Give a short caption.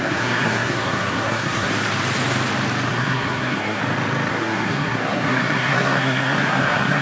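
ATV engines running steadily on a dirt trail, mostly the rider's own quad, with wind and tyre hiss over it.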